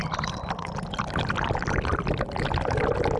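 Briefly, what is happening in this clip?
Water pouring and splashing steadily through a gold prospector's fluid bed.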